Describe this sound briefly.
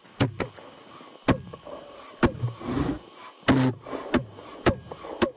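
Small valveless pulsejet engine being started.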